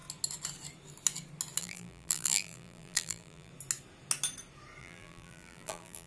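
A steel spoon clinking and scraping against glass bowls as ingredients are spooned from one bowl into another: a dozen or so sharp, irregular clinks.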